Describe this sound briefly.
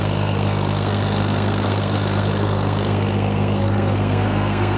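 Thermo King MD-100 refrigeration unit's diesel engine running steadily.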